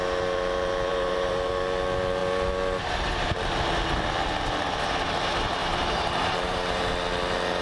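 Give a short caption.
Mobylette moped's small two-stroke engine running at a steady cruising note, with wind noise on the microphone.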